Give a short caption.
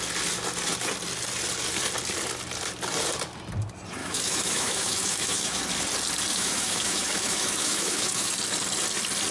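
Water running from a kitchen tap into a sink.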